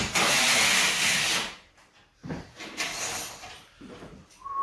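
A zebra roller blind being pulled up at a window: a rasping rush lasting about two seconds, then a short rising squeak near the end.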